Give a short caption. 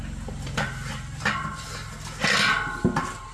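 Irregular knocks and clatter of objects being handled, over a low steady hum.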